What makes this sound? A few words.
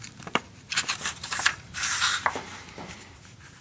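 pencil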